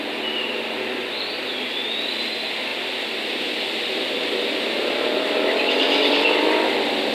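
Steady outdoor hiss with a faint bird whistle that swoops up then down about one and a half seconds in, and a low drone that swells and rises in pitch between about five and seven seconds.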